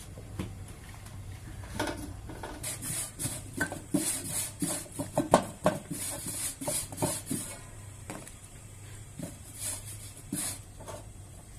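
Hands kneading bread dough on a large steel tray: a run of irregular slaps and pats starting about one and a half seconds in, busiest for several seconds, with a shorter burst near the end.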